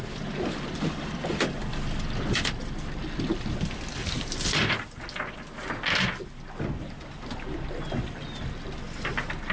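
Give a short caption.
Steady low hum of a boat idling on calm water, broken by several sharp knocks and splashes as a cast net with its lead weights is gathered and thrown for herring.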